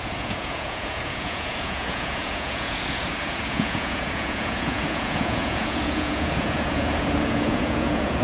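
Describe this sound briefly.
Nagara-3 diesel railcars being towed past at close range, their wheels rumbling steadily over the rails with short high squeals now and then.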